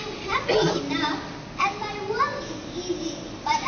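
A child speaking lines into a stage microphone in short phrases with pauses between them.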